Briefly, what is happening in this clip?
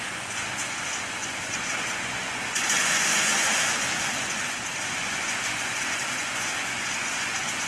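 V10B diesel shunting locomotive's engine running with a steady low throb.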